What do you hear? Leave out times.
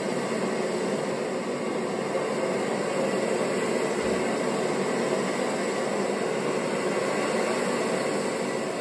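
A steady, loud rushing noise with a few faint steady tones in it, standing in for storm wind.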